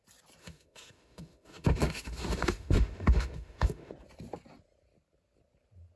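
Handling noise from unpacking a plush blanket from its cardboard box close to the microphone: rustling with several sharp knocks and clicks, about one and a half to four and a half seconds in.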